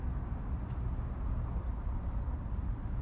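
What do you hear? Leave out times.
Road traffic on a multi-lane road: cars and tyres passing, making a steady noise.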